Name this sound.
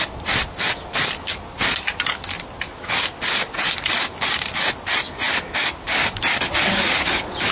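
sanding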